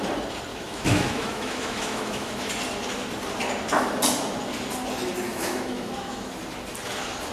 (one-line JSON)
{"title": "Erlangen, Deutschland - waiting for the doctor", "date": "2013-06-06 11:30:00", "description": "office and X-ray sounds, slamming of doors, voices", "latitude": "49.59", "longitude": "11.03", "altitude": "285", "timezone": "Europe/Berlin"}